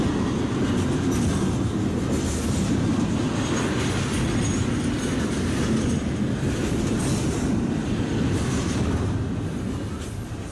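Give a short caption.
Intermodal freight cars rolling past close by.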